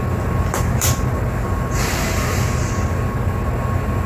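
Tarot cards handled on a tabletop: two light taps about a second in, then a soft brushing slide of a card, over a steady low hum.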